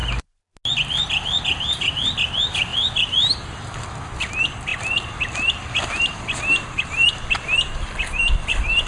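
A bird sings series of quick, repeated chirping notes, about four a second, over a low rumble. Near the end, footsteps crunch on gravel.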